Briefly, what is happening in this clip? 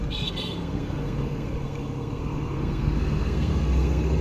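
Roadside traffic.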